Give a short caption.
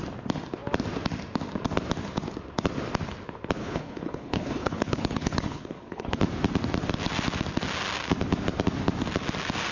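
Piggy Bomb 300 firework cake firing a rapid, continuous run of shots that pop and crackle as they burst.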